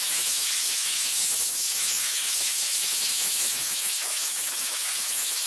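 Compressed-air blow gun on an air hose hissing steadily as it blows dirt off a vehicle fuel tank.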